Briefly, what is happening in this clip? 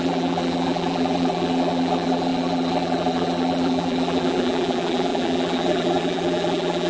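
Mitsubishi Lancer Evolution X's turbocharged 2.0-litre four-cylinder with a full aftermarket exhaust running on a chassis dyno.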